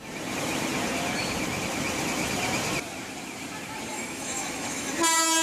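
A road-rail flash-butt welding lorry running along a railway track, heard as a steady rumbling noise with a faint background murmur. About five seconds in, a loud, steady single-pitched horn blast begins and becomes the loudest sound.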